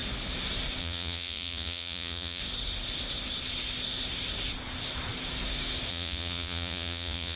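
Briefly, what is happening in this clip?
Yamaha jet ski (personal watercraft) engine running at speed with a steady drone.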